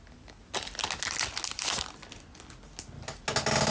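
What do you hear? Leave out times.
Foil booster-pack wrapper crinkling and Pokémon trading cards being handled, in two bursts.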